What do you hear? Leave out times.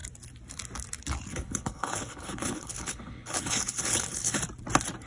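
Plastic shrink-wrap being slit and peeled off a Blu-ray steelbook case, making faint crinkling and crackling.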